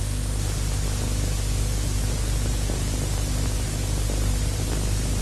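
Steady hiss with a low hum underneath: the background noise of an old newsreel film soundtrack.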